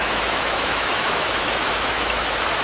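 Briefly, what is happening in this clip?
Shallow, fast-flowing rocky mountain river rushing steadily over stones.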